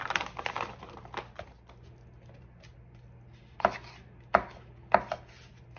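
A plastic pouch of cooked chicken strips crinkling as it is emptied onto a paper plate, then a kitchen knife dicing cooked chicken breast on a paper plate: about six sharp, separate knife taps against the plate and the countertop beneath, spread over the last three seconds.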